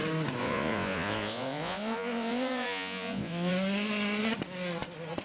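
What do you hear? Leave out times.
Rally car engine at race pace, its revs climbing and falling with gear changes and braking as the car passes close.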